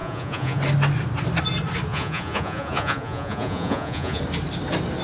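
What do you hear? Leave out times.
Electric motor running a grinding drum with a steady hum, while lead battery plates scrape and clatter against it as their edges are ground.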